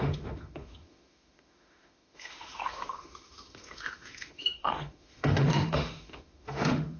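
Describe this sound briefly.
A man drinking vodka from a glass in gulps.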